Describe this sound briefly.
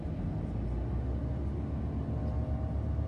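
Interior of a 2011 New Flyer C40LF CNG transit bus under way: the steady low drone of its natural-gas engine and drivetrain.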